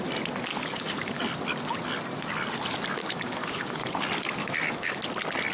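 Mute swans feeding at close range: faint, quick clicking and nibbling of their bills at food on the ground, with soft calls, getting busier in the last second or two.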